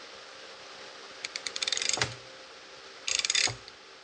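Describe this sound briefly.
Hand ratchet wrench clicking in repeated swings as the knuckle bolt at the rear lower control arm is backed out.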